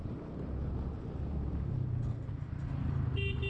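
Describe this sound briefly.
Motorcycle engine rumble growing louder as it approaches and passes, over the noise of a bicycle rolling on a gravel road.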